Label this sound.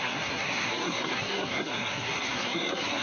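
train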